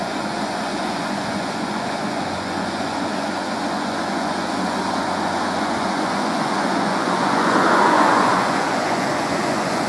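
Water rushing through and over the closed gates of a canal lock: a steady rushing hiss that swells for a moment about seven and a half seconds in.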